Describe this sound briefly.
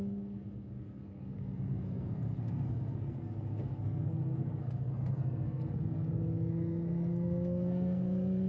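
Ford Fiesta engine heard from inside the cabin, accelerating hard at full throttle.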